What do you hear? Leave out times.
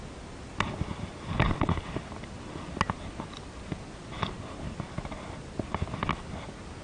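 Scattered sharp clicks and knocks from handling a baitcasting rod and reel, about seven in all.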